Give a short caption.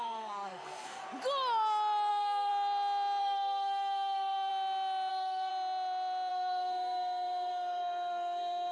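Football commentator's drawn-out goal cry.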